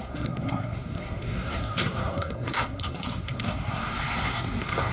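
A sharp knock a little under three seconds in, then a toy RC car's small electric motor whining faintly as the car drives on concrete from about four seconds in.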